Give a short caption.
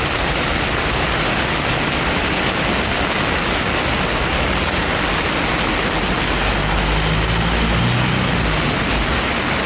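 Steady heavy rain pouring onto a wet concrete yard and garden plants, an even hiss of falling and splashing water. Late on, a low rumble swells briefly under the rain.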